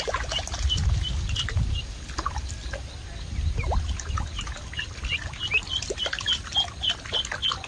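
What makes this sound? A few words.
duckling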